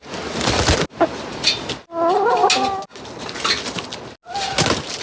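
Chickens clucking, heard in several short bits about a second long that cut off abruptly one after another, with a wavering call near the middle and a few sharp taps.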